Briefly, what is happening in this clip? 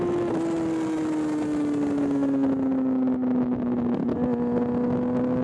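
Sport bike engine running hard at track speed. Its note rises and falls through the corners.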